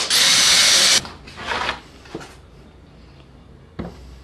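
Plywood router table being slid into place on the workbench, a loud scrape that stops about a second in, followed by a knock and a few light clicks as it seats.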